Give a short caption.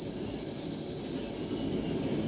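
Stockholm Metro C6 subway car running through a tunnel, heard from inside the car: a steady rumble of wheels on rail.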